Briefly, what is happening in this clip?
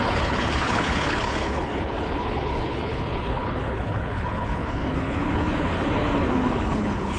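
Heavy diesel trucks running close by: a steady engine rumble and road noise.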